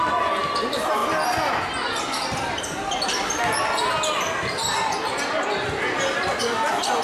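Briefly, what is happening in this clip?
A basketball being dribbled on a hardwood gym floor, repeated bounces over the chatter of a crowd echoing in a large gym.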